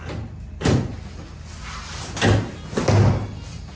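Three dull thuds as a newly fitted golf cart seat is handled and settled onto its mounts on the cart body. The third thud, about three seconds in, is the loudest.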